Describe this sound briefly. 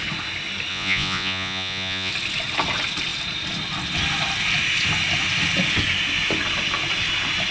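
Kitchen tap running into a plastic tub in a stainless steel sink.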